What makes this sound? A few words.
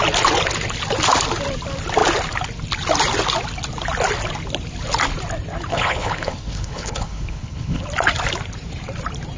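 water splashing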